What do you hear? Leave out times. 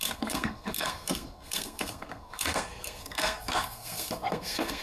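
Plastic gas can cap being handled and screwed on, a run of irregular clicks and taps.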